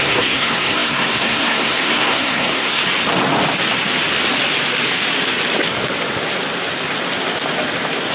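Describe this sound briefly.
Hail coming down with rain.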